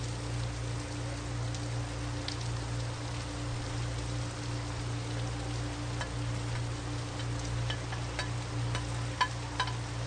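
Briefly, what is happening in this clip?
Beef and vegetables sizzling steadily in a nonstick wok, with a steady low hum underneath.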